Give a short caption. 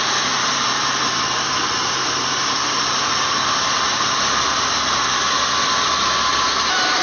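Band sawmill blade cutting lengthwise through a teak log: a loud, steady whine and rush of the saw in the wood.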